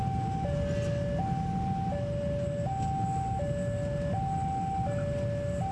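Level-crossing warning alarm sounding a two-tone high-low signal, each note held about three-quarters of a second and repeating steadily, over a low rumble.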